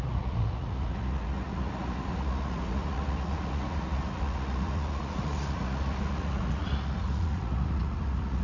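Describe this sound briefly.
Pickup truck engine running in deep snow, heard first from outside and growing louder; after a sudden cut it is heard from inside the cab as the truck drives.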